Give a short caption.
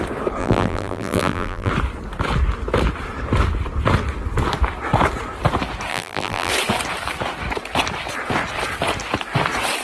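A hiker's footsteps on a dirt trail: a faint, steady run of steps.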